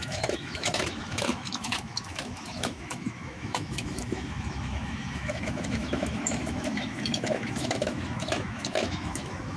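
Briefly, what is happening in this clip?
Basset hound eating dry kibble from a stainless steel bowl: irregular crunching and clinks of kibble against the metal.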